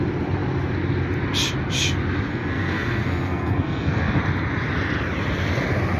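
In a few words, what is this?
engine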